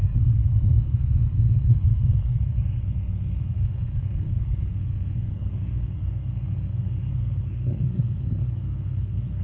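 A steady low rumble over the microphone, strongest in the first two or three seconds. Over it come faint, short, high calls that fit black oystercatchers piping at a distance.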